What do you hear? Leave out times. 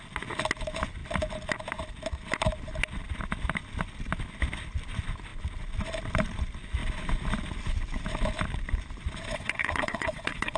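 Mountain bike rattling and knocking as it rolls fast downhill over a rough, leaf-strewn dirt trail.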